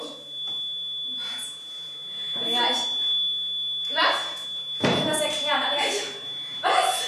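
Two girls speaking stage dialogue in short phrases, with a steady high-pitched whine and a low hum beneath.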